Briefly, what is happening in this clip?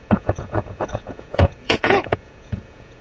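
Irregular knocks and taps of craft things being handled on a tabletop close to the webcam microphone.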